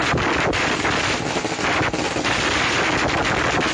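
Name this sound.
firecracker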